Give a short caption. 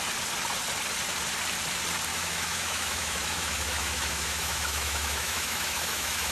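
Running water at a koi pond, a steady trickling rush.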